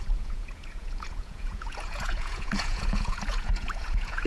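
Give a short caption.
Lake water sloshing and splashing around people wading chest-deep.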